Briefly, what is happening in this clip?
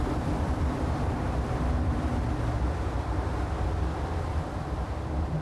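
39 Contender center-console boat running across the water: a steady rush of wind and water over a low engine drone.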